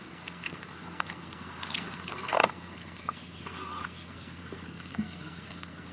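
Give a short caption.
Water splashing and light knocks around a small boat on a lake, over a steady low hum.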